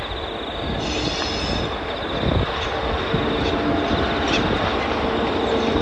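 Diesel locomotives of an approaching freight train running: a low rumble with steady engine tones, growing a little louder towards the end.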